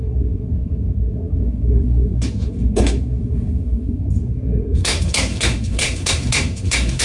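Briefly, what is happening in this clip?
Chiropractic activator adjusting instrument firing against the neck.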